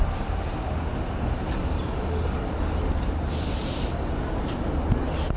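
Loaded metal flatbed cart rolling across rough concrete: a steady rumble and rattle from its casters and wire frame, with a brief hiss about three and a half seconds in.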